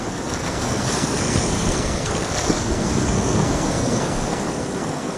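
Small surf waves washing and sloshing around a wading angler, with wind buffeting the microphone.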